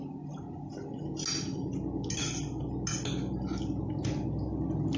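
Fork clinking and scraping against a dinner plate while food is picked up: about six short, separate strokes, the loudest about one and a half seconds in, over a faint steady low hum.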